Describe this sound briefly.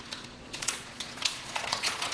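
Padded mailer envelope being handled and opened, its contents pulled out: crinkly paper rustling and crackling.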